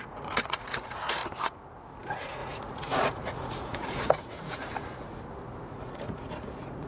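Handling noise as a beehive's metal-topped outer cover is put on over a felt insulation pad: a quick run of rustling and scraping, then a few separate knocks, the sharpest about four seconds in, and only a low background near the end.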